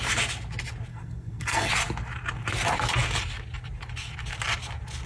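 Paper pages of a printed diary being turned and handled: three short rustling swishes, the third with a sharper crisp edge about two and a half seconds in.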